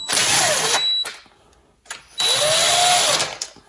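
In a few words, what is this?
cordless drill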